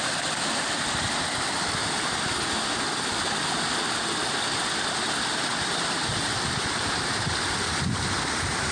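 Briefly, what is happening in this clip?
Mountain stream running over boulders: a steady rush of water.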